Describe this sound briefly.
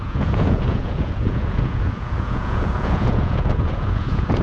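Wind buffeting the camera's microphone while cycling along a paved path, with tyre rolling noise and small knocks from bumps.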